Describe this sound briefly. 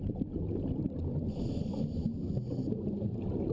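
Scuba regulator exhalations recorded underwater.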